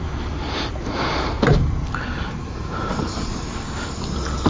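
A single sharp knock a little under two seconds in, with fainter clicks before and after, over a low steady rumble.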